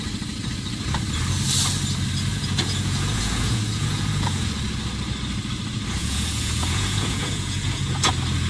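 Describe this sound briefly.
Diesel engine of a sugarcane grab loader running steadily, its pitch wavering slightly as it works, while it swings cane into a truck's trailer; a few sharp clicks stand out.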